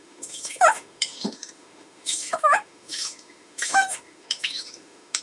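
Milk being poured from a jug into a glass and tipped into a cooking pot, in about four short splashing pours a second and a half apart, as glassfuls of milk are measured out.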